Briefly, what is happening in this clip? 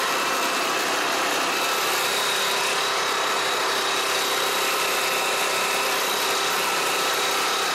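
Small engine of a self-propelled crawler pesticide sprayer running steadily under load, a loud, even drone with a constant high whine.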